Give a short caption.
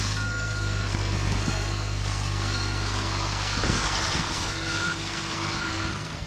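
Caterpillar 303.5 mini excavator's diesel engine running steadily as the machine is worked.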